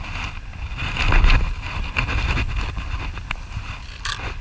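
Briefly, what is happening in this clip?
Wind rumbling on the microphone out on open water.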